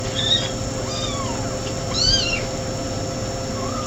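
Very young kitten mewing faintly: a few short, high, thin mews, the clearest a little over two seconds in.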